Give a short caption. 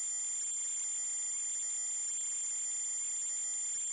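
A loud, steady high-pitched whine made of several fixed tones, without any change in pitch or level.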